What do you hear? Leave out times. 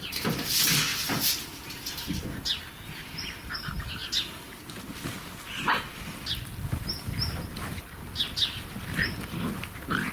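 Irish Setter puppies at seven weeks giving scattered short yips and squeaks as they play, with small birds chirping in the background.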